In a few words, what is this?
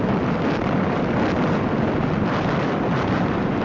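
anti-aircraft gunfire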